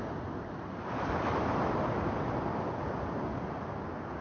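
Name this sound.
ocean waves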